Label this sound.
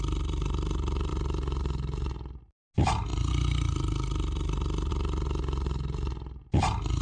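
tiger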